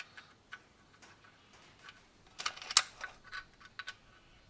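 Light metallic clicks and ticks of nuts being handled and started by hand on the studs of a quick-change diff's rear cover, with a sharper clatter about three seconds in.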